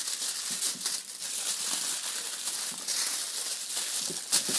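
Aluminium foil crinkling and rustling as it is folded and wrapped around by hand, with a steady run of crackles and a few sharper crinkles about four and a half seconds in.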